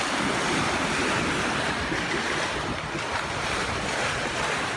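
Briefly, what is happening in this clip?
Steady wash of sea waves on a rocky shore, with some wind buffeting the microphone.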